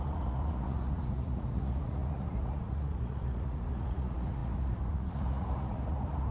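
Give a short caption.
City street traffic: a steady low rumble with cars passing now and then, each swelling up and fading away.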